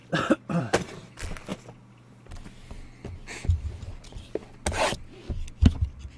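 Cardboard trading-card boxes handled and set down on a tabletop: a handful of soft knocks and clicks, two of them sharper about four and a half and five and a half seconds in. A brief wordless vocal sound comes near the start.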